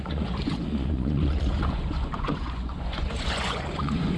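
Water lapping against a plastic kayak hull, with a steady low wind rumble on the microphone and a few small knocks.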